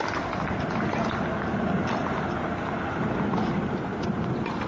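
Tennis ball bounced a few times on a hard court before a serve, making short sharp pops over a steady outdoor background hum.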